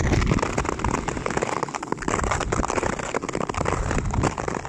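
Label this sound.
ice skates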